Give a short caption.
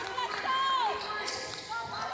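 Basketball bouncing on a gym's hardwood floor during play, with several short, high-pitched shouts and calls from players and spectators, echoing in the large hall.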